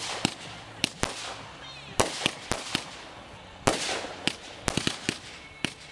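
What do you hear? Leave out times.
Aerial fireworks going off.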